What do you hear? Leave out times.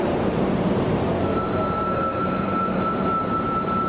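Hankyu 8300-series commuter train standing at a subway platform, with a steady hum and rumble.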